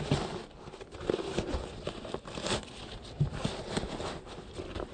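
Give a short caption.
Nylon stuff sacks and bedding fabric rustling and crinkling as gloved hands handle and pack them, in irregular bursts with scrapes across the mattress.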